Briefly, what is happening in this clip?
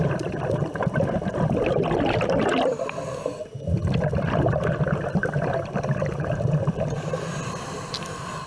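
A scuba diver breathing through a regulator underwater, about five slow breath cycles. Each breath is a rush of air through the regulator and a gurgling burst of exhaled bubbles.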